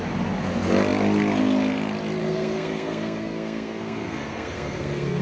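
A motor vehicle's engine revs up about half a second in, runs at a steady pitch for a few seconds and fades, with a second, lower engine note near the end.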